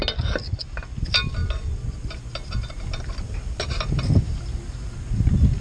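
Scattered small clicks and knocks from hands working a tow rope free at a boat's stern, over a steady low rumble. A brief drop-out to silence comes just after the start.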